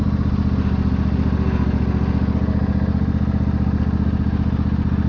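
Riding lawn mower's newly swapped replacement engine running at low idle: a steady, even chugging with no change in speed.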